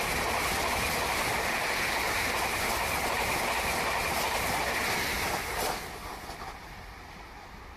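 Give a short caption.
A two-unit Z 50000 Francilien electric train passes at speed without stopping.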